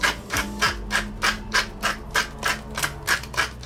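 Wooden pepper mill grinding black peppercorns, a rhythmic crunching rasp about three to four times a second as the mill is twisted back and forth.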